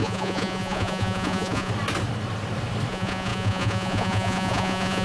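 Steady low mechanical hum over a background of noise, with a faint click about two seconds in.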